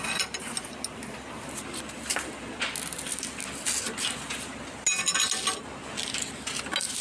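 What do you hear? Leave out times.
Irregular metal clanks and ringing clinks of a ring spanner and steel parts on a reel shaft and its bolted cone chuck as the chuck is fitted into a paper reel's core and its bolts are tightened.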